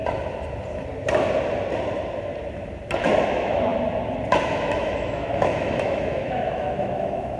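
Badminton racquets hitting a shuttlecock in a rally, four sharp hits about one to two seconds apart, each echoing briefly in the hall.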